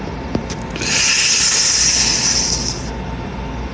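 A man's long breath, drawn or let out through the nose or teeth, lasting about two seconds from about a second in, while he is crying.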